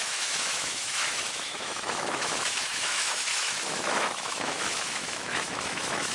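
Wind buffeting the camera microphone while skiing fast downhill, with the hiss of skis sliding on snow that surges louder every second or two, as on each turn.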